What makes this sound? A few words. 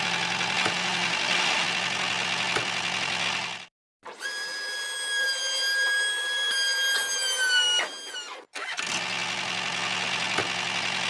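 model tractor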